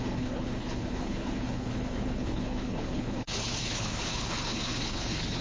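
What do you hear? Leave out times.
Steady low motor hum, unchanging in pitch.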